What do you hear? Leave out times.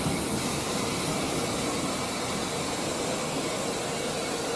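Steam-hauled train moving slowly along a station platform, heard from an open carriage window.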